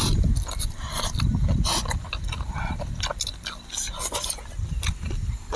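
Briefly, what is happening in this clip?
Close-miked eating: chewing and slurping of spicy instant noodles, with many short clicks of chopsticks against bowls.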